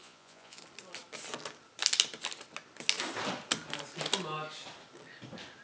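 Origami paper being folded and creased by hand against a wooden tabletop: crinkles and sharp taps, the sharpest about two seconds in.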